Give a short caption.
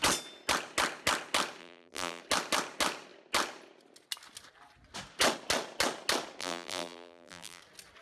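Handgun firing rapid strings of shots during an IPSC course of fire, often in quick pairs, each shot echoing briefly.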